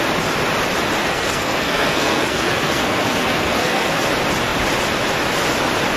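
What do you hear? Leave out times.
Sea surf washing in, a steady rushing hiss with no separate wave breaks standing out.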